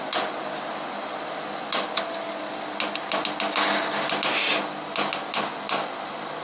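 Tactile push buttons on a microcontroller circuit board clicking as an angle value is keyed in. About a dozen short, sharp clicks at irregular spacing, some in quick succession.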